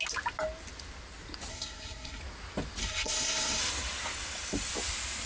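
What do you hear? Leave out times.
Tableware clinking.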